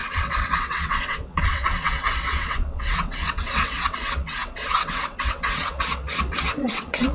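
Bristle paintbrush scrubbing oil paint onto a canvas: a dry, raspy scratching in short, repeated strokes that come quicker in the second half.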